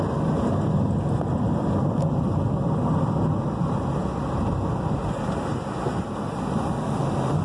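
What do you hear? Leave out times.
A car driving on a worn, cracked and patched asphalt road, heard from inside the cabin: a steady rumble of tyres and engine.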